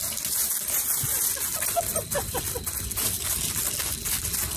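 Dry leaf litter rustling and crunching as a dog walks and sniffs over it, a run of small irregular crackles.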